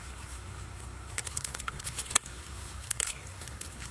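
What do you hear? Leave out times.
Split wild-vine strands rustling and clicking against each other as they are threaded by hand through a woven basket.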